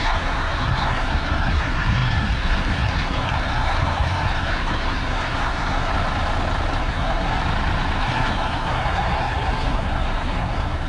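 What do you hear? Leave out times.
2008 Mercedes-Benz Actros 3331 tanker truck's V6 diesel engine running as the truck drives slowly.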